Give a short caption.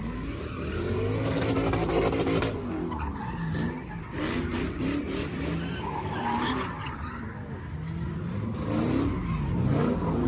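Cars doing donuts on asphalt: engines revving up and down over and over while the tyres screech and skid.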